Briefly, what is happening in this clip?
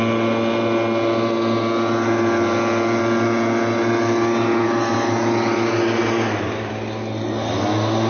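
Small two-stroke engine of a backpack motorized mist-blower sprayer running at high revs.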